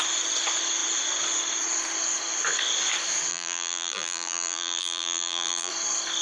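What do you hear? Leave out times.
Crickets or other insects calling: a steady high trill.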